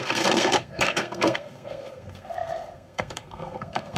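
Plastic Lego bricks being handled: a second of rattling as pieces are rummaged through, then a few sharp clicks as bricks are pressed together.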